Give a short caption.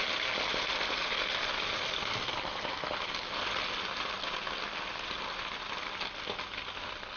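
Dried anchovies (ikan bilis) sizzling as they deep-fry in hot oil in a wok.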